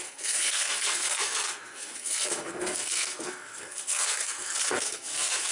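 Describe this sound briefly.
Plastic cling wrap crinkling as it is pulled off a bowl of raw chicken gizzards, with a dense crackle that stops abruptly.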